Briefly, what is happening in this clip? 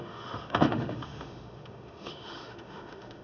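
Scattered clicks and knocks of hard plastic being handled.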